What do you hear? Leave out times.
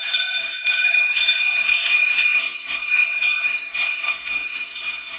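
K-36 2-8-2 narrow-gauge steam locomotive No. 484 pulling out with its train.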